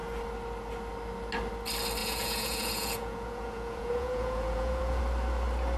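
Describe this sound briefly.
Wood lathe running with a steady motor moan.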